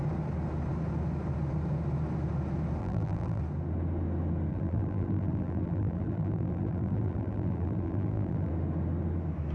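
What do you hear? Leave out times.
Steady cabin drone of a Boeing 737-800 in flight: the rush of its CFM56-7B engines and airflow heard inside the passenger cabin, with a low hum that shifts slightly a few times.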